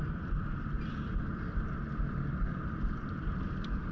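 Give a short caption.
Small outboard motor on a fishing boat running steadily at trolling speed, a low even hum, with a few faint ticks.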